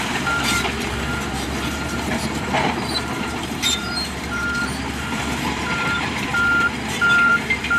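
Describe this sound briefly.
Heavy construction machinery's diesel engines running, with a reversing alarm beeping in an even repeating pattern.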